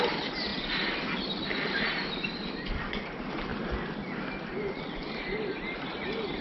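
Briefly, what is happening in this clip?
Bicycle tyres rolling over light gravel with an even hiss and a few sharp ticks, while birds sing with short chirps throughout.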